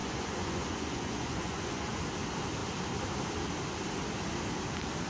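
White-water river rapids rushing over rocks below: a steady, even rush of water noise.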